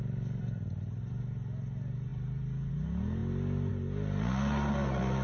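Side-by-side UTV engine revving under load as it climbs a steep rock ledge. Its pitch rises in two steps, about three and four seconds in, and it is loudest near the end.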